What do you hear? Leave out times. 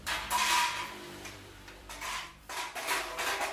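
Sewing-machine parts being handled in their shipping box.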